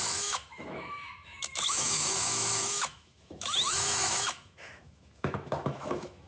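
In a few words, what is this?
power drill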